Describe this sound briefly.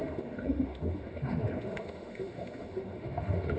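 Muffled underwater noise picked up by a submerged camera: a low churning rumble of moving water and air bubbles that swells and fades, with a few faint clicks.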